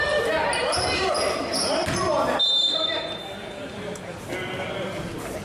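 Voices shouting and calling out in an echoing gym, then a short referee's whistle blast about two and a half seconds in, stopping play.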